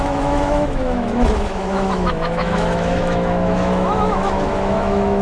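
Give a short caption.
Toyota JZX100 Chaser's straight-six engine, heard from inside the cabin, revving up and down again and again through a drift run.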